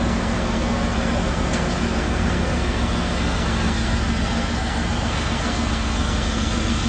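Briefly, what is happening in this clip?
Car engine idling.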